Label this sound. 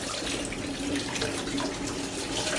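water tap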